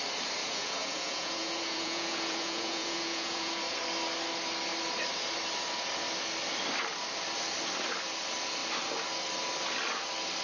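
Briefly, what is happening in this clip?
Facade paint-spraying rig running: a loud, steady hiss with an even mechanical hum underneath.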